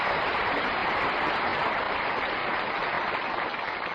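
Studio audience applauding: a steady wash of clapping that eases a little near the end, heard through an old, narrow-band radio broadcast recording.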